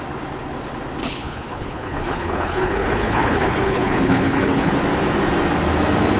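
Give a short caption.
Ikarus 280 articulated bus with a ZF Ecomat automatic gearbox, heard from inside: the diesel idles.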